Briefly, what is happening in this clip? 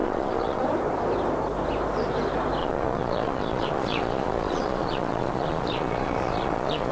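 Small birds chirping in many short, irregular high notes over a steady hiss with a low hum.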